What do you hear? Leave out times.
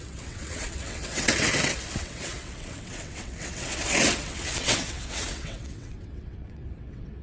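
A Shih Tzu tearing and crumpling a sheet of white paper with her mouth.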